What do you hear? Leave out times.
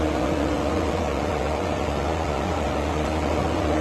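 Diesel engine of a mobile wood chipper running steadily.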